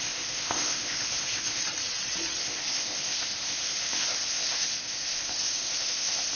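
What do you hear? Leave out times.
Chopped onion and green capsicum sizzling in hot oil in a pan, stirred with a wooden spatula: a steady frying hiss with a couple of faint spatula clicks.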